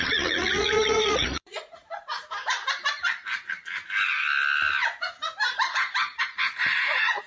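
A dog whining with a pitch that bends up and down, cut off suddenly about one and a half seconds in; then a person laughing in quick bursts.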